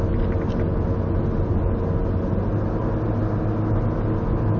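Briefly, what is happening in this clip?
Car road noise heard from inside the cabin while driving through town streets: a steady low rumble of engine and tyres, with an engine hum that comes and goes.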